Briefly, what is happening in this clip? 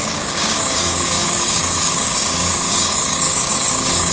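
Central Pneumatic airbrush spraying leather dye.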